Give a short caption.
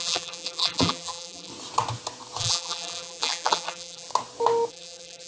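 Small plastic buttons and hold switch of a Panasonic RQ-SX30 personal cassette player clicking irregularly as they are pressed and slid, with handling rustle. A faint steady tone runs underneath.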